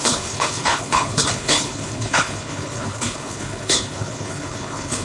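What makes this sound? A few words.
cooking pot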